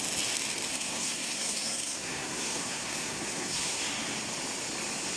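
Steady hissing factory-floor noise, with electric arc welding going on at the steel tube panels.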